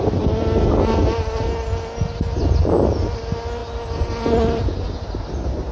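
A flying insect buzzing close to the microphone, a steady hum that starts about a second in and stops abruptly about two-thirds of the way through, over low wind rumble on the microphone.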